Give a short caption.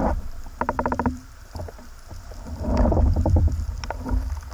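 Underwater water noise picked up by a camera mounted on a speargun: a low rumble with surges of rushing water and bubbles as the diver moves up near the surface.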